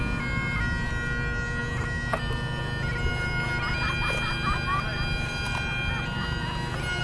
Scotland-England Border, UK - Borders, Carter Bar bagpiper
Windy hilltop viewpoint into Scotland, with bagpiper playing. German bikers discuss places they will visit in Border region. Burger van generator in background, some mic noise. Zoom H4N + windshield.
United Kingdom, European Union, 31 May 2013, ~12:00